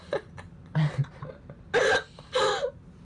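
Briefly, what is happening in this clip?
A young woman laughing in about five short bursts.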